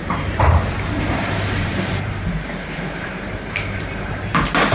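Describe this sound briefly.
Tennis ball struck by a cricket bat and bouncing on a hard tiled floor.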